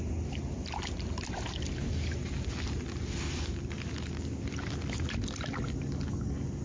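A hand sloshing and stirring through shallow water and wet sand while feeling for clams, with scattered small splashes and clicks over a steady low rumble.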